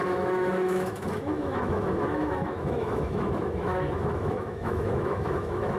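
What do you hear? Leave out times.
Iyo Railway tram car Moha 61 heard from its cab.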